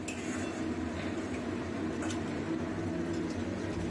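Sauce simmering in a kadai over a gas burner, a steady bubbling hiss, with a couple of light clicks from the spatula against the pan.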